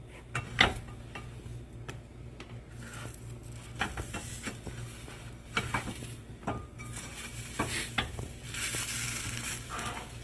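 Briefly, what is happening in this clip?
Plastic spatula scraping and knocking against a stainless steel frying pan as a pancake is worked loose and turned, over faint sizzling.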